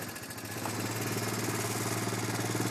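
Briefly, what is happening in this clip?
A motor vehicle's engine running at low speed, a steady low hum that shifts a little in pitch.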